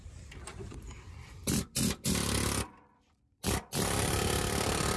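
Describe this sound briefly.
Pneumatic air hammer rattling in long bursts against a worn-out pressed-in ball joint to drive it out, after a few sharp metal knocks; the bursts stop abruptly.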